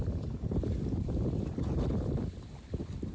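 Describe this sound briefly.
Wind buffeting the microphone over water rushing and splashing past a moving boat on a lake.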